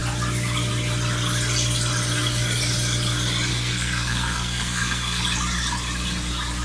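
Saltwater aquarium running: a steady low hum of its pump, with bubbling and fizzing water from the rising stream of air bubbles.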